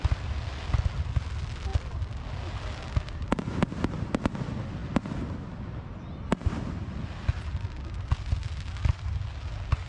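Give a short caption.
Aerial firework shells bursting in quick succession: many sharp bangs, often two or three close together, over a steady low rumble.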